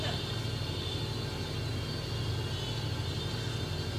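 A steady low rumble and hum with an even hiss over it, holding level throughout: the background noise of an open-air sermon's microphone and loudspeaker system in a pause between phrases.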